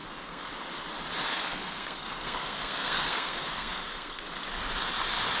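Wind blowing in gusts, rising and easing every second or two, with low wind rumble on the microphone in the second half.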